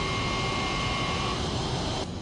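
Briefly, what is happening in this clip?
Mazak Quick Turn Nexus 200-II MSY CNC turning centre running and cutting: a loud, steady mechanical noise with a high steady whine.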